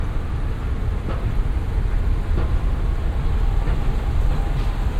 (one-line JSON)
{"title": "Madrid-Barajas Airport, terminal - a loop around the terminal", "date": "2014-12-01 13:05:00", "description": "(binaural) a walk around the terminal. passing by caffees, bar, shops, gates, riding moving pathwalks.", "latitude": "40.49", "longitude": "-3.59", "altitude": "610", "timezone": "Europe/Madrid"}